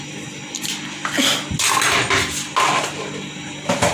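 Metal spoon clinking and scraping against a pressure cooker: a run of short clinks with a longer scrape in the middle.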